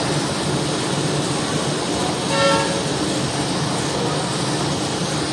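Handheld butane gas torch burning with a steady hiss as its blue flame scorches a plywood surface. A short horn-like toot sounds about halfway through.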